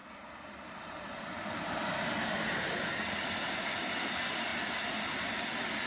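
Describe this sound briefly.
Newag Dragon 2 (E6ACTab) electric locomotive passing at speed, hauling a long freight train of high-sided open wagons.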